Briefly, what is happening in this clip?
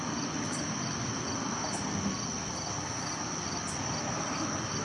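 Crickets chirping steadily in a fast, high-pitched pulsing chorus.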